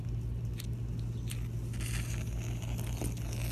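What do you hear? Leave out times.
A few small sharp clicks.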